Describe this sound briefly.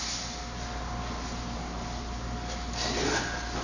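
A roundhouse kick.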